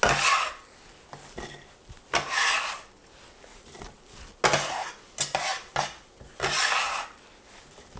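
Metal bench scraper scraping chopped cauliflower across a wooden cutting board and into a ceramic bowl, in about five short scrapes with light knocks of metal against the bowl in between.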